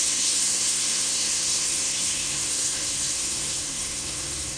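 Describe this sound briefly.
Pressure cooker venting steam in a quick pressure release after cooking, with its weight lifted by hand.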